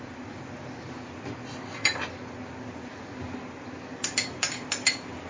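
Metal kitchen utensils clinking against a pot: one clink about two seconds in, then a quick run of several clinks near the end, over a steady low hum.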